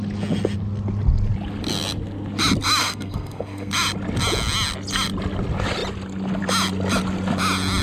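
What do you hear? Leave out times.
Yamaha WaveRunner jet ski engine idling with a steady low hum, while short sharp splashes of water slap against the hull throughout.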